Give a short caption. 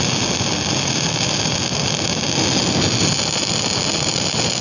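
Cotton-ball fire starters, one soaked in Vaseline and one in cooking oil and both wetted with water, burning with a faint hiss and crackle and pop.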